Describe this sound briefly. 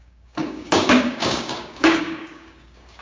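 Practice swords striking shields in a sparring bout.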